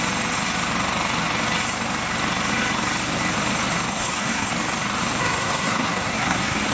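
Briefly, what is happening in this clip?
Eurocopter AS365 Dauphin air-ambulance helicopter running on the ground: a steady roar of engine and rotor with a high turbine whine held over it.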